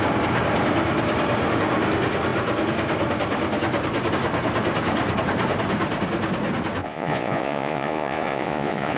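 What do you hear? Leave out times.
Steam train running at speed, No. 7819, a GWR Manor-class 4-6-0 locomotive: a steady, loud rush of engine and wheel noise.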